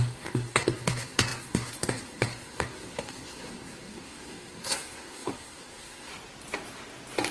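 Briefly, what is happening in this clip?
Wire dough whisk clinking and scraping against a glass mixing bowl as flour is stirred into liquid.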